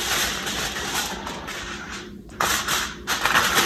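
Aluminium foil crinkling and rustling as it is pressed and folded tight around the edges of a baking dish, in uneven bursts with a brief pause a little past halfway.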